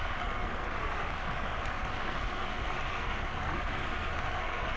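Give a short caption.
Steady whirring rattle of a model train running along the track: wheels on rail and the locomotive's motor heard up close from a camera riding on the train.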